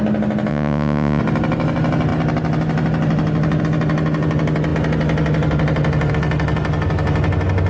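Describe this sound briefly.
Heavy diesel truck engine brakes (Jake brakes) played one after another for comparison. The first runs with a pitch falling as the engine winds down.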